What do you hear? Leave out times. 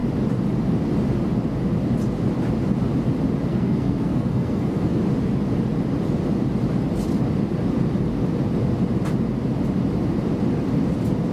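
Airbus A320-214 cabin noise during the descent: a steady rush of airflow and CFM56 engine noise heard from a window seat over the wing, low and even, with a faint steady hum.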